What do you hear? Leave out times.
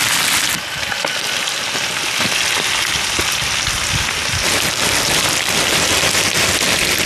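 Chicken curry sizzling in a large iron kadai: a steady frying hiss.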